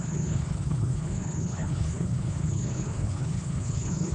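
Steady outdoor background noise: a low rumble under a high drone that swells and fades about once a second.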